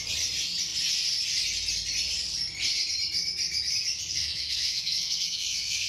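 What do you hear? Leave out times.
A large flock of lovebirds chattering together: dense, continuous high-pitched chirping from many birds at once.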